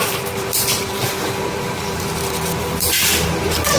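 Scissors snipping a broad dracaena (phát tài) leaf to trim it to a point: a few sharp snips, the loudest about three seconds in, followed by a brief rustle of the leaf.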